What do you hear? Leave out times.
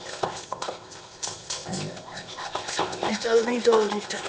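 Wire whisk beating a flour-and-water batter in a plastic bowl.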